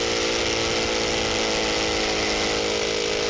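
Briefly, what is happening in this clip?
Motorcycle engine running steadily at speed, loud and close, over a steady rush of noise.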